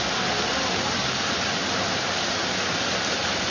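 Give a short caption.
Fountain jets splashing into a pond: a steady rush of falling water.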